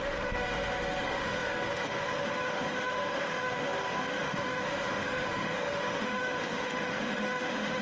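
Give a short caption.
Electric meat grinder running steadily, its motor and gears whining at a constant pitch as soft toys are drawn down into the auger.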